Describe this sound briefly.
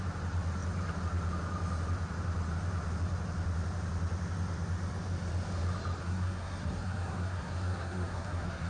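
Drilling rigs and their heavy engines running with a steady, unbroken low drone.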